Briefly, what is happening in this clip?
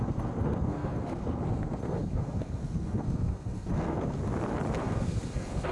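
Wind buffeting the microphone of an action camera carried by a skier at speed, a loud low rush, mixed with the hiss and scrape of skis on groomed snow that swells and fades through the turns.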